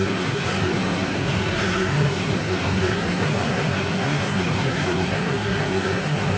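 500-watt CNC spindle running with a steady hum while its 1/8-inch single-flute end mill cuts a contour in an aluminum plate on a Comgrow Robo desktop CNC router.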